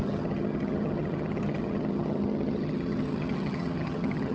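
Chainsaw running steadily, an even motor whine with no breaks.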